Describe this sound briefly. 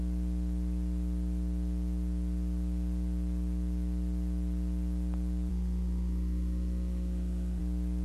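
Steady electrical mains hum with several overtones over a faint hiss.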